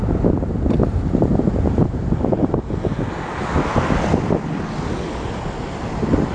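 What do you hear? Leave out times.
The two GE90-115B turbofans of a Boeing 777-300ER at takeoff thrust on the takeoff roll: a loud rumbling roar full of crackle.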